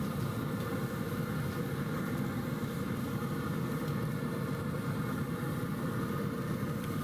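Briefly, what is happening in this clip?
Steady mechanical whir of a pellet grill running hot, with a ribeye searing under a steak press on the grill grates.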